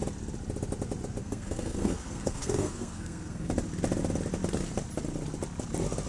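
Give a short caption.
Trials motorcycle engine running at low speed and revving up and down in short blips, with stones clicking and clattering under the tyres on rocky ground.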